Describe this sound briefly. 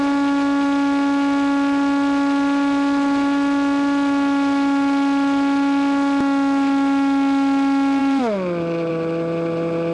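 Electric motor and propeller of a Nitroplanes Easy Hawk RC plane, heard through its onboard microphone, running with a steady whine.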